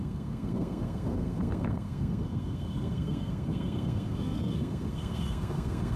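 A Royal Enfield Bullet motorcycle riding along a road, its low engine rumble mixed with heavy wind buffeting on the microphone.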